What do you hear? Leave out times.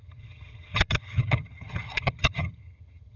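Dirt bike engine idling with a steady low hum while the bike turns slowly on a dirt trail.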